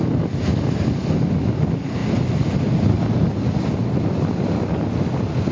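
Wind buffeting the microphone as a steady low rumble, over the splash of choppy water.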